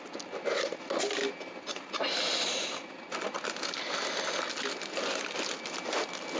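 A cardboard box being opened by hand: a few sharp snaps of the lid tab and flaps in the first second and a half, a scraping slide of cardboard, then the plastic bag wrapping the item inside crinkling irregularly.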